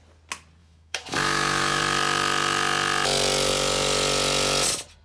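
Italian OMA single-phase 220 V piston air compressor switching on with a click and running for about three and a half seconds. Its tone shifts partway through, and it stops abruptly. This is a test run with the cylinder head sealed by an O-ring that lets air escape, so the compressor cannot build full pressure.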